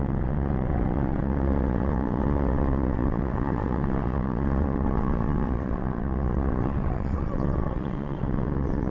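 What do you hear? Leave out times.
Go-kart motor running under load through the laps, its pitch rising and falling as the kart speeds up and slows for the corners.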